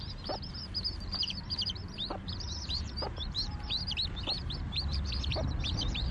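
Newly hatched Fayoumi chicks peeping in a dense, continuous chorus of short, high, downward-sliding peeps. A broody hen clucks low among them about once a second.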